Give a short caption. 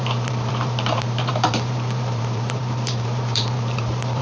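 Computer keyboard being typed on in short runs of key clicks as a username and password are entered, over a steady low hum.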